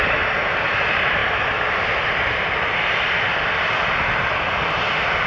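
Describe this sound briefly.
Boeing 737-800's twin CFM56-7B jet engines running at taxi power as the airliner rolls slowly past at close range: a steady engine rush and whine that grows gradually louder as it nears.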